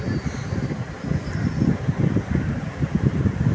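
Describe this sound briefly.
Small moped engine running as it tows a two-wheeled cargo trailer along the road, mixed with road traffic noise and an irregular low rumble.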